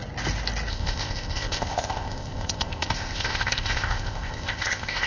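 A pet duck dabbling its bill in a plastic cup of water, making quick, irregular clicks and rattles.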